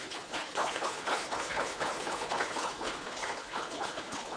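Audience applauding: many hands clapping at once, swelling about half a second in and tapering off near the end.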